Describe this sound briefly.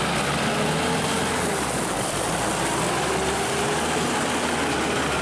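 Kubota M6060 tractor's diesel engine running.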